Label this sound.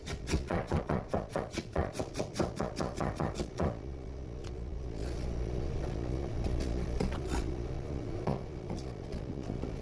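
cleaver chopping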